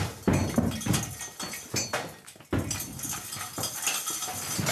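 Irregular clatter of bricks and stone rubble being shifted and knocked together, with sharp clinks and dull thuds.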